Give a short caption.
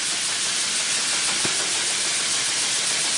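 Small live-steam spinning 'UFO' model running under steam: a steady hiss with a fast pulsing that quickens and grows louder as the saucer rotor gathers speed.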